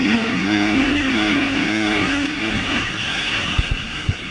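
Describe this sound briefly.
Motocross dirt bike engine revving up and down again and again as the rider works the throttle and gears, heard from a helmet-mounted camera over a steady hiss.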